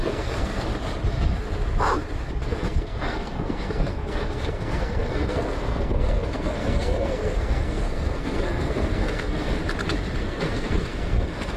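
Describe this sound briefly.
Electric mountain bike riding down a snowy ski run over rocks: a steady rumble and rattle of tyres, suspension and frame on rough ground.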